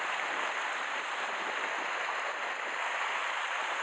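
Steady rush of sea surf washing against a rocky shore.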